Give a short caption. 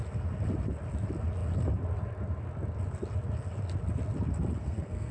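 Wind buffeting the microphone of a camera on a moving bicycle: a steady, gusting low rumble with a few faint clicks from the ride.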